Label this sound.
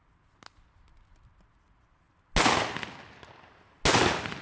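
firecracker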